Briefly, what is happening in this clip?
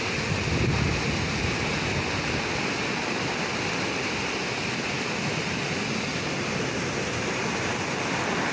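Brown floodwater rushing and churning over a dam spillway: a loud, steady roar of turbulent water.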